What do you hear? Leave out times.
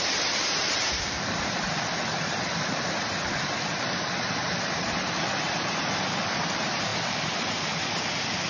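Waterfall with a steady rush of falling water. Its tone and level shift suddenly a few times.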